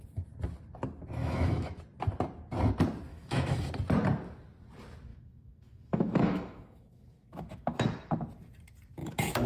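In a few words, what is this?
drill press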